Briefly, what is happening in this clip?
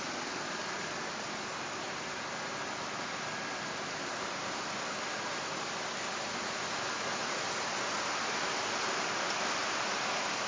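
Steady hiss of rain and traffic driving through floodwater, tyres splashing through the water.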